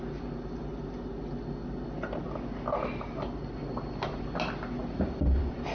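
Kitchen handling noises over a steady low hum: scattered clicks and knocks from about two seconds in, then a heavier thump near the end as a carton of chicken broth is set down on the table.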